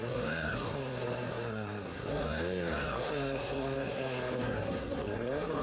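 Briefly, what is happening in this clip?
Small off-road vehicle's engine running and revving up and down repeatedly as it drives along a bumpy dirt trail, with knocks and rattles from the jolting ride.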